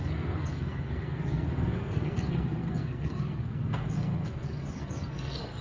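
Small caged songbirds giving many short, high, downward-sliding chirps over a steady low hum, with a single sharp click about four seconds in.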